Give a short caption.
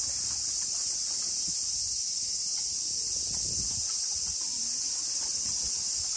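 Dense chorus of summer cicadas buzzing steadily at a high pitch.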